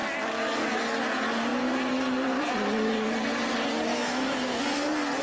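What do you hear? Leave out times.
Engines of 1600-class autocross sprint buggies racing flat out on loose dirt. The engine note rises and falls again and again as the drivers rev, shift and lift through the corners.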